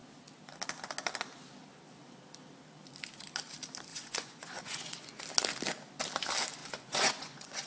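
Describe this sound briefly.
Aluminium foil wrapper of a chocolate surprise egg being peeled off and crumpled by hand.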